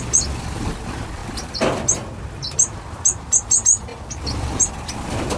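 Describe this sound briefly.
Small aviary finches calling: many short, high chirps coming in quick clusters.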